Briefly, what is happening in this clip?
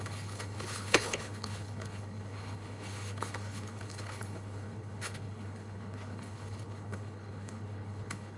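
Sharp clicks and knocks from a plastic LED magnifier lamp being handled and adjusted.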